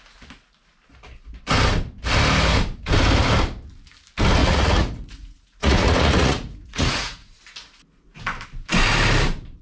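Reciprocating saw cutting through wooden ceiling-frame battens in a run of short bursts of about half a second to a second each. The cutting starts about one and a half seconds in.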